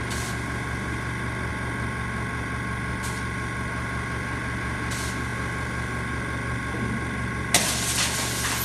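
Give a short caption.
Air compressor running with a steady hum, supplying compressed air through a hose to a Theo Jansen strandbeest.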